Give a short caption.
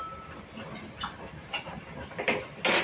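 Scattered light clicks and clinks of chopsticks and utensils against a stainless-steel hotpot and dishes.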